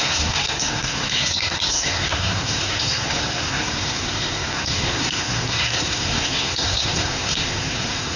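Fritters of urad dal dosa batter deep-frying in coconut oil in a cast-iron kadai: faint, irregular crackles and pops from the hot oil.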